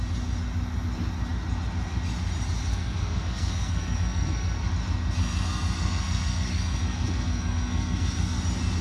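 EMD GP30M diesel-electric locomotive engine running as the train approaches, a steady low rumble that grows slightly louder near the end.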